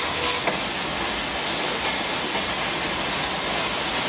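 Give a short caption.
Steam locomotives of a double-headed train at close range: a steady rushing noise.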